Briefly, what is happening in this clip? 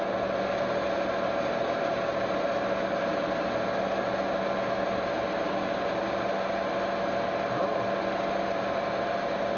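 Metal lathe running steadily, a constant hum with a steady whine, while the tool cuts a thread relief groove in the spinning workpiece.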